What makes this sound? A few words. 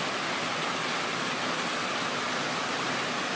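stream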